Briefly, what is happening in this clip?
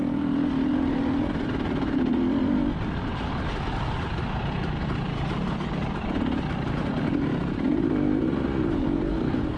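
Enduro motorcycle engine heard from on the bike, revving up and dropping back again and again as the throttle is opened and shut, over a steady rushing noise.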